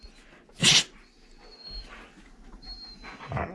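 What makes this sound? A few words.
dog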